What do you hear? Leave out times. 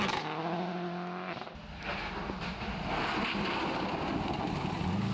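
Rally cars passing at full speed on a gravel stage, one after another: engines revving hard, their pitch climbing in steps with a break at each gear change, over the noise of tyres on loose gravel.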